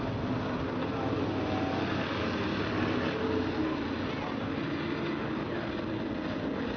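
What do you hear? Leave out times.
A pack of sport-truck race engines running hard on a short oval, a continuous engine noise whose pitch drifts up and down as the trucks lift and accelerate through the turns.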